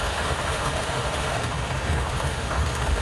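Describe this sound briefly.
Battered pork pieces deep-frying in oil at about 180 °C in a frying pan.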